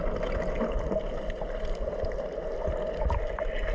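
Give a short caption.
Muffled underwater water noise heard from below the surface: a steady hiss with a few faint ticks.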